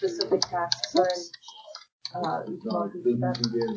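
A person talking quietly in words too unclear to make out, over the clicks of typing on a computer keyboard, with a short pause about halfway.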